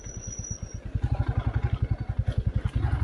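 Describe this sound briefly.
Single-cylinder motorcycle engine pulsing at low revs. It eases off.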